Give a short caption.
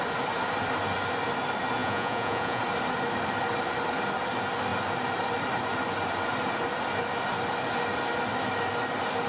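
Stadium crowd noise with a steady drone of many horns blown together in the stands, unbroken throughout.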